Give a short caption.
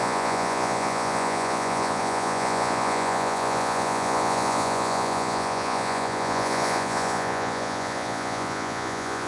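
Handheld propane torch flame running with a steady rushing hiss as it heats an aluminum hull for brazing with aluminum rod.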